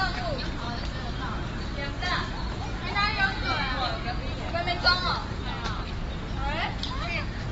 臺灣大學, Taiwan - In the University Square
In the University Square, Holiday Many tourists, Very hot weather, Cicadas cry
Taipei City, Taiwan, 28 June 2015, ~17:00